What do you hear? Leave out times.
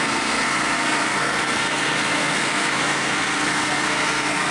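Engine of a Timber King 1200 portable band sawmill running steadily at an even pitch.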